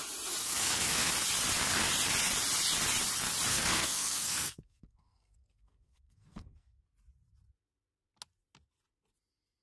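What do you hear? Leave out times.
Handheld steam cleaner gun releasing a jet of steam onto car interior trim.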